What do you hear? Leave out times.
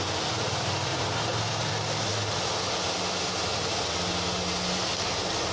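Steady hiss with a faint low hum from a pan of curry gravy simmering on an induction cooktop.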